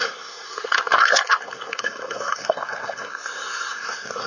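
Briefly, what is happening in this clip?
Scuba regulator breathing heard underwater.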